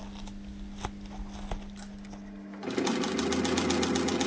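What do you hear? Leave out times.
Gloved hands press together the glued edges of a piece of foam, making scattered small sticky crackles and taps over a steady low hum.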